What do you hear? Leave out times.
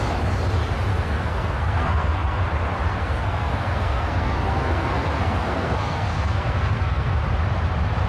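Jet airliner engines heard from a distance on a crosswind approach and landing, over a steady low wind rumble on the microphone.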